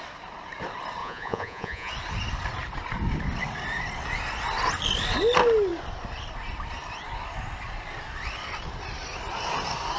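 Electric short-course RC trucks racing on a dirt track, their motors whining up and down in pitch as they accelerate and slow. A brief loud rising-and-falling sound comes about five and a half seconds in.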